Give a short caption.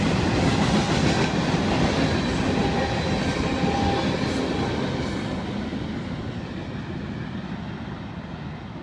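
Freight train of tank cars, hoppers and boxcars rolling past, a steady rumble of steel wheels on the rails.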